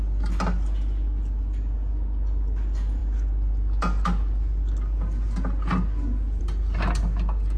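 Bakeware being handled on a shop shelf: a few sharp knocks and clinks, two of them close together about three and a half seconds in, over a steady low hum.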